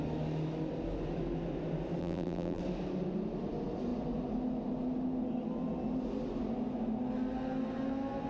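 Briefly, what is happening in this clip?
Audi RS6 with an Akrapovič exhaust, heard from inside the cabin as it drives through a tunnel under load.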